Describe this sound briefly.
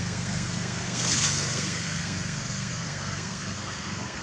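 A motor vehicle engine running, with a steady wash of road-traffic noise.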